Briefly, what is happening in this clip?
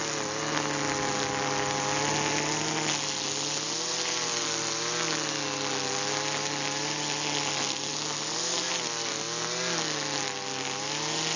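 Husqvarna 323R two-stroke brushcutter running at high revs, its engine pitch dipping and recovering over and over as the cutting head works through tall, dense dandelions and couch grass.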